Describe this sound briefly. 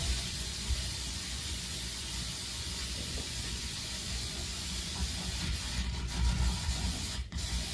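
Harsh-noise feedback from a saxophone feedbacker rig.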